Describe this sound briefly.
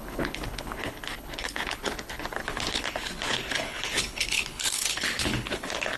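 Foil anti-static bag around a hard drive crinkling and tearing as it is cut open and pulled apart by hand, unevenly.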